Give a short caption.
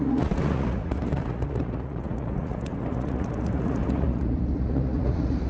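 A large munition explosion.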